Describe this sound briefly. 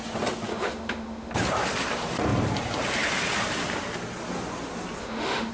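Kitchen clatter: a few sharp knocks and bangs.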